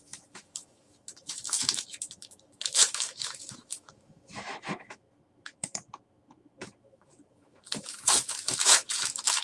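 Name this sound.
foil wrapper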